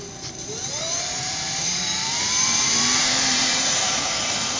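RC model Cessna's electric motor and propeller throttling up from standstill for its takeoff roll: a whine that rises in pitch and grows louder over the first couple of seconds, then holds high and steady. A short knock sounds just before the end.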